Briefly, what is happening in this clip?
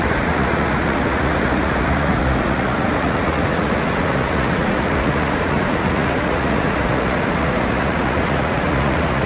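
Ruacana Falls on the Cunene River in full flow.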